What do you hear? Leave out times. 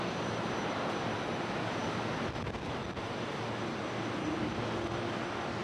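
Jet engines of an Airbus A320neo airliner during its landing roll and slow-down, a steady rumble and hiss with wind noise on the microphone.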